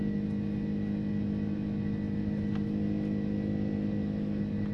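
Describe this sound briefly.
The Boeing 767-300ER's jet engines, heard from inside the cabin during the initial climb after takeoff: a loud, steady drone with humming tones.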